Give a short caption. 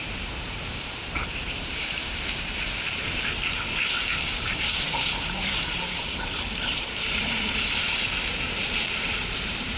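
Dogs running and scuffling through dry fallen leaves.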